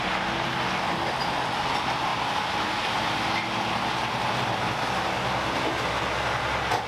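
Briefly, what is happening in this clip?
Diesel tipper lorry driving past close by, its engine running steadily.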